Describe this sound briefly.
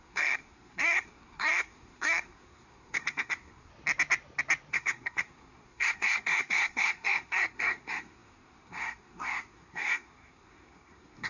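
Mouth-blown duck call sounding loud, close quacks in runs: a few single spaced quacks.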